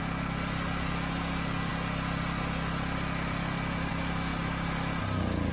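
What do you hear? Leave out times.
Westinghouse WGen9500DF portable generator's 420cc four-stroke OHV engine running steadily.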